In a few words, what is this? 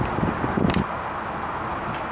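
wind noise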